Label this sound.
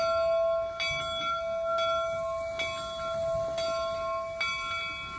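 locomotive bell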